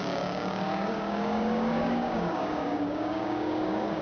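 Two drag-racing cars, a classic Chevrolet and a modern Dodge Challenger, accelerating hard down the strip side by side, engines revving. The engine pitch climbs, drops about two seconds in, then climbs again.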